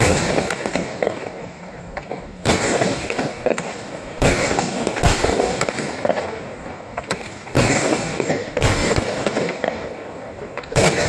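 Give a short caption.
A 12-shot consumer firework cake firing: a rapid series of sharp, crisp bangs as the shells launch and burst, each with a brief crackling tail.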